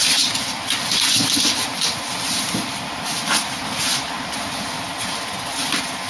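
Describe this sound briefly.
Irregular scratching and scrabbling of a kitten's and ferrets' claws on a cardboard box and a wooden floor as they tussle, with brief rustles of the cardboard coming in clusters.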